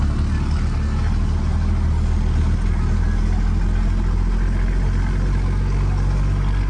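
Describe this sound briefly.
Scania 124 truck's inline-six diesel with a straight-through exhaust, heard from inside the cab, running steadily under way.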